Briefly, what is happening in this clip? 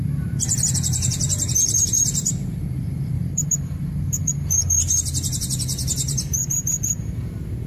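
Female blue-crowned hanging parrot calling.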